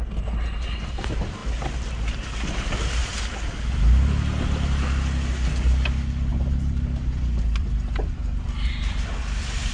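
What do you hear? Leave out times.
Vehicle engine and tyre rumble heard from inside the cab while driving slowly over a rough dirt road. Knocks and jolts from bumps come through.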